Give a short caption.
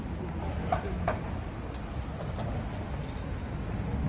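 City street traffic.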